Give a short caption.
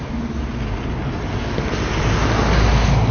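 Two vehicles passing one after the other on a rain-soaked road, their tyres hissing through the surface water.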